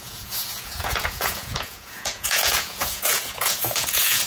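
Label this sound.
paper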